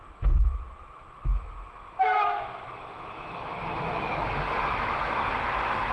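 A TILO electric multiple unit gives a short horn blast, then runs past close by with a rushing of wheels on rail that builds over a couple of seconds and stays loud. Two low thumps come shortly before the horn.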